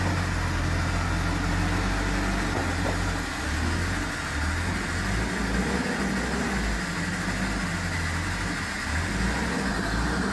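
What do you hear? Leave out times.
Forklift engine running, its pitch shifting in steps as it works.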